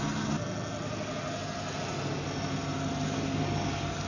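Sur-Ron electric dirt bike riding along: a faint steady whine from the motor and chain drive over road and wind noise, the whine sinking slightly in pitch as the bike slows.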